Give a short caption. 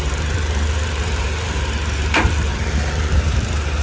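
Steady low hum of a washing machine running, with the soft rustle of a comforter being handled inside a dryer drum.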